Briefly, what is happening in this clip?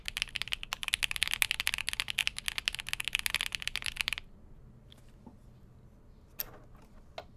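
Typing on a 60% mechanical keyboard fitted with Akko V3 Pro switches: fast runs of keystrokes.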